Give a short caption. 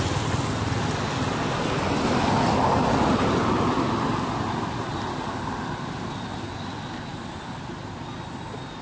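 Road traffic: motor vehicles passing by, each swelling and fading away.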